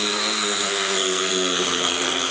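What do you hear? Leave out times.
A power tool's spinning cutting disc sawing through a Candy washing machine's glued plastic tub. The motor whine sags and recovers as the disc bites into the plastic.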